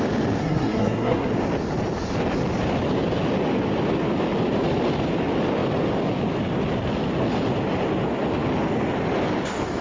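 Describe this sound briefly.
GE90 turbofan engines of a Boeing 777-200 running at low taxi power, a steady rushing drone that holds even.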